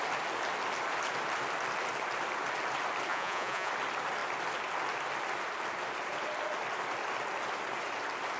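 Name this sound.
audience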